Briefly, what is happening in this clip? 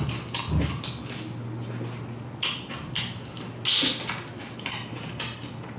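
Raw carrot crunching as it is bitten and chewed close to the microphone: a series of sharp, crisp crunches at irregular intervals.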